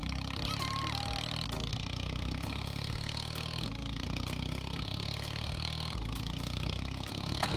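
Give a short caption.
A steady truck-engine running sound with a low, even rumble.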